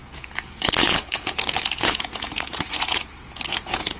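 A foil trading-card pack wrapper being torn open and crinkled. The rustling comes in a dense run between about one and three seconds in, with a shorter run near the end.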